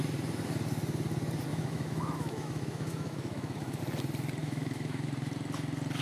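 Small engine idling steadily, a low even hum with rapid pulses. A faint short squeak comes about two seconds in.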